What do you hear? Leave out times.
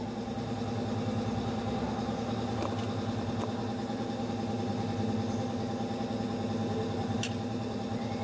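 An engine idling steadily with an even hum.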